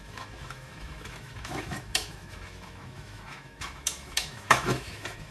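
Unpacking noises: a plastic DVR unit being lifted out of its styrofoam packing, with scattered knocks and scrapes of plastic, foam and cardboard. Most of the sharp knocks come in the second half.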